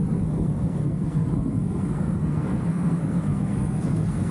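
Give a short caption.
Steady low rumble of a car on the move: road and wind noise, even in level throughout.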